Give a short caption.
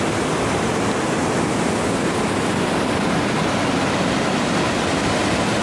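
Several converging waterfall cascades spilling over rock, a steady, loud rush of falling water.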